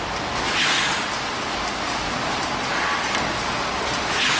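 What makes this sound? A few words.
veneer slicer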